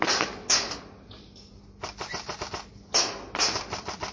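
Airsoft rifle firing single shots and short rapid bursts of about ten clicking shots a second.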